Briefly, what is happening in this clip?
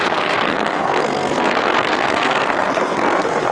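Scooter ridden at speed around a race track: heavy wind rush on the microphone over the scooter's engine.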